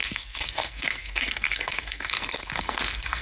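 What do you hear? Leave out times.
Paper soap wrappers being torn open and crinkled by hand, in bursts of rustling and tearing with short pauses between.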